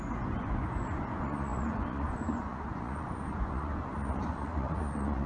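Steady low rumble of outdoor background noise, typical of distant road traffic, with a few faint high chirps over it.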